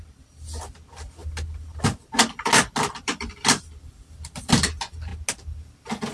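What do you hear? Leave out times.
Eyeshadow palettes being handled and stacked: irregular clacks and taps of the compacts knocking against each other and the vanity top.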